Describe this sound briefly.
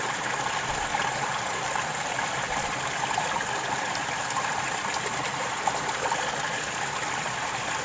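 Shallow rocky stream running steadily over and around stones, an even babble of water.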